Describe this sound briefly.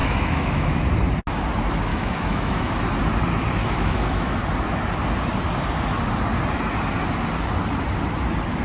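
Steady city-street traffic noise.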